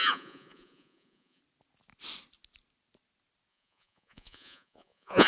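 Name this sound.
cough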